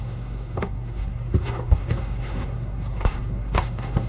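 Cardboard shipping box being opened by hand: the flaps are lifted and handled, giving scattered light taps, knocks and rustles of cardboard.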